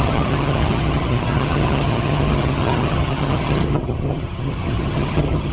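Barachukki Falls on the Cauvery in full flood: a loud, steady rush of falling water, easing slightly for a moment about three and a half seconds in.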